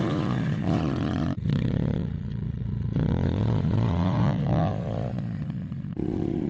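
Chinese 250cc dirt bike engine revving hard, its pitch climbing and dropping several times as the bike accelerates and wheelies. The sound breaks off abruptly about one and a half seconds in and again near the end.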